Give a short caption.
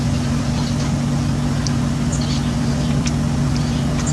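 Steady low background hum, with a few faint short clicks scattered through it.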